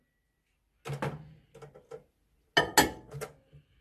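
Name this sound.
kitchen sounds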